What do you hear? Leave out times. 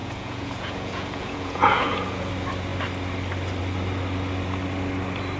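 Dog whining faintly while it stalks a squirrel up a tree, over a steady low hum.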